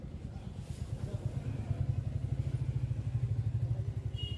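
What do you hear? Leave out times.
Motorcycle engine running steadily at low revs, an even low throb.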